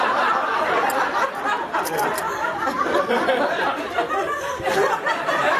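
Audience laughing together, steadily.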